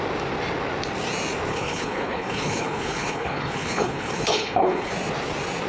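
Steady background hiss, then three quick sharp knocks a little past three and a half seconds in, the last the loudest with a brief metallic ring: a steel butcher's blade striking a wooden chopping block while trimming mutton leg.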